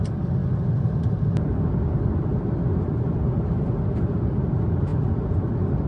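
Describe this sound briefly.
Airliner cabin noise in flight.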